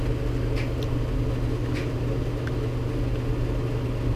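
Steady low mechanical hum, with a few faint clicks and crinkles of a clear plastic clamshell lure package being turned in the hands.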